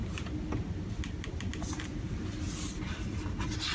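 A hardcover picture book being handled: a handful of light clicks, then soft paper rustles as a page is turned near the end.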